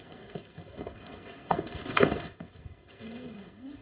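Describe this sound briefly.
A stainless-steel kadhai being lifted out of a cardboard box and unwrapped, with metal clinks and clatters and the rustle of plastic and paper wrapping.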